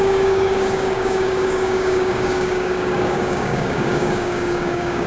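Running sound inside the motor car of a 213 series electric train: a steady whine from the traction motors and gears over the rumble of wheels on rail. The whine slowly falls in pitch, so the train is losing speed.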